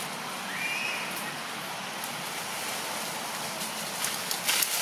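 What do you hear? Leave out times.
Dry leaf litter crackling and rustling as macaques move and handle leaves on the forest floor, over a steady hiss.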